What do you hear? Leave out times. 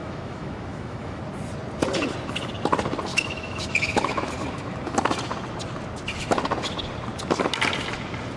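Tennis rally on a hard court.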